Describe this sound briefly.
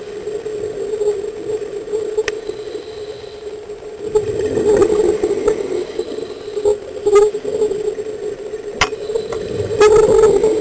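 Scuba regulator exhalations heard underwater.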